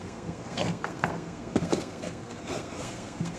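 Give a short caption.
A cardboard toy box being opened by hand, with irregular scrapes, taps and clicks of the cardboard and crinkling of plastic packaging.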